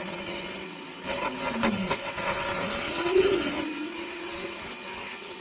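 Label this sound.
wood lathe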